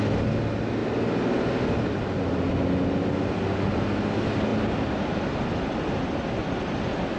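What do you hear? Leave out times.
Steady tyre and wind noise of a car driving.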